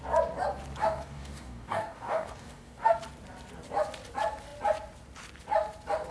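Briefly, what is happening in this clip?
A dog barking repeatedly, about twenty short barks in runs of two or three.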